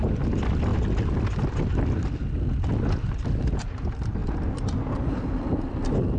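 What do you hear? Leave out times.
Mountain bike riding fast down a dry dirt trail. Wind buffets the microphone over the crunch of tyres on dirt and the rattle of the bike, with many sharp clicks and knocks as it runs over roots and rocks.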